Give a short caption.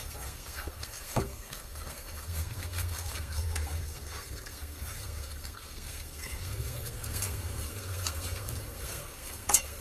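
Rottweiler puppies lapping and licking curd from a metal frying pan, with many small clicks and scrapes of tongues, teeth and paws against the pan.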